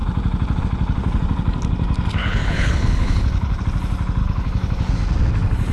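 Honda Monkey 125's small air-cooled single-cylinder four-stroke engine idling steadily, a fast even pulsing putter. A brief hiss about two and a half seconds in.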